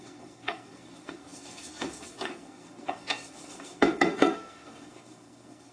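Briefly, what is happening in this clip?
Wooden spoon stirring bread cubes in butter in a stainless steel pan: irregular scrapes and knocks against the pan.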